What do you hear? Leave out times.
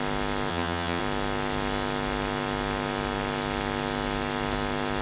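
Steady electrical mains hum with many evenly spaced overtones, unchanging throughout.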